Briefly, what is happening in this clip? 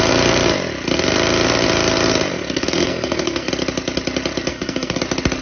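Musa Whippet 10cc four-stroke flathead single-cylinder model boat engine running with a fast, even firing beat.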